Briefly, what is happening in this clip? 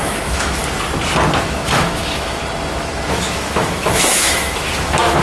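Irregular knocks and bumps in a classroom, about seven spread unevenly.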